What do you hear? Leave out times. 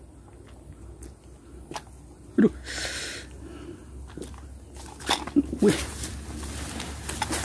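A just-caught tilapia flapping in the grass and being grabbed by a gloved hand: rustling with a few scattered knocks.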